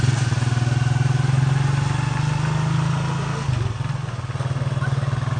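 A small engine running steadily with a fast pulsing beat, dipping briefly about three and a half seconds in before carrying on.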